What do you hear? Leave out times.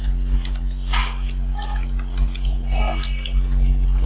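Computer keyboard being typed on: irregular runs of short key clicks, over a steady low electrical hum.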